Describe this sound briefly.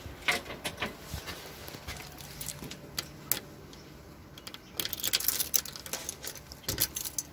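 A bunch of keys jangling, with a run of irregular sharp clicks and rattles as a key is worked in a door's deadbolt lock.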